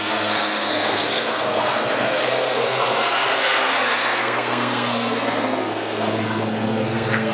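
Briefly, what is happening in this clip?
A pack of racing trucks' diesel engines running hard as they pass, a loud deep drone of several engine notes that rise and fall together.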